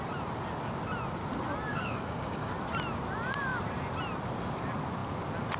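A flock of waterbirds on the water calling, with many short, arching calls overlapping throughout. Two sharp clicks, one about three and a half seconds in and one near the end, are the loudest sounds.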